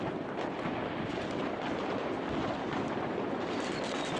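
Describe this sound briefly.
Massed fireworks going off all over a city: a continuous rattle of overlapping bangs and crackling.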